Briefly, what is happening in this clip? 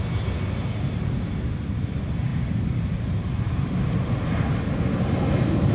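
Embraer ERJ-195LR's twin turbofan engines spooling up for takeoff.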